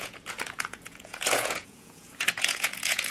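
Pink plastic shipping mailers crinkling and rustling as they are handled and an order is packed. The sound comes in irregular bursts, the loudest about one and a half seconds in and a longer run near the end.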